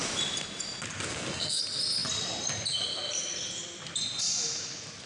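Pickup basketball game in a gym: sneakers squeak sharply on the court many times, the ball bounces and knocks, and players' voices carry in the echoing hall.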